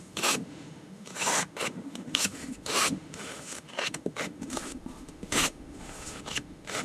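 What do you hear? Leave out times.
Small steel pointing trowel scraping lime mortar off a larger trowel and pressing it into brick joints.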